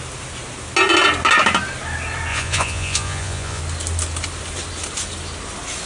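Aluminium pot lid clattering onto a metal cooking pot about half a second in, ringing briefly, followed by a few faint clicks of sticks being pushed into the wood fire.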